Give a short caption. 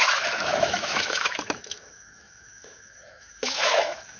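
Liquid poured from one aluminium cooking pot into another.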